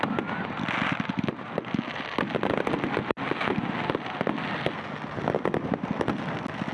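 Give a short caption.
Aerial fireworks display in a dense barrage: rapid, overlapping bangs and crackle from bursting shells.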